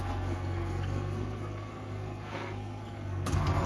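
Diesel engine of heavy earthmoving equipment running steadily with a low hum, growing louder with a clattering rattle from about three seconds in.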